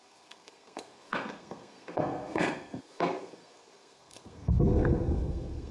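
Four or five sharp taps on a hard surface in quick succession, then a heavier thud with a low hum that fades out over a second or so.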